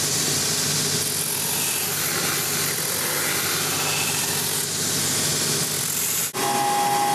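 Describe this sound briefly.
Cobbler's finishing machine.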